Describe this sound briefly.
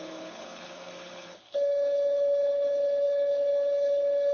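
Stepper motors of a CNC hot-wire foam cutter whining as they drive the wire through a foam block, their pitch changing in steps as the axis speeds change.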